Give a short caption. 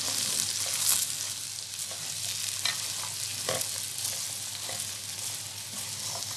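Hot oil sizzling in a metal karahi as cut okra goes in with frying potato cubes, a spatula stirring and tapping now and then against the pan.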